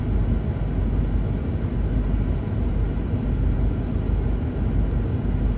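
Mercedes-Benz 560SEL's 5.6-litre V8 idling, heard from inside the cabin as a steady low rumble under an even hiss.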